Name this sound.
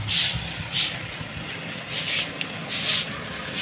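broom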